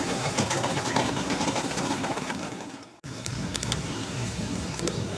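A steady noisy outdoor background that fades away about two and a half seconds in. After a sudden break, a wood campfire crackles with scattered sharp pops.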